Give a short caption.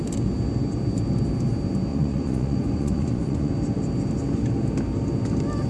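Steady airliner cabin noise in flight.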